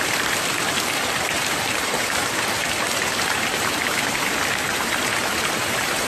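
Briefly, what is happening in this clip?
Steady heavy rain falling on trees and the ground, many single drops ticking through the even hiss.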